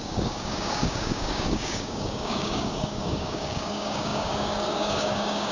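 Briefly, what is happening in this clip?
Snowboard sliding and scraping over hard-packed groomed snow in a steady rough rumble, with wind buffeting the microphone.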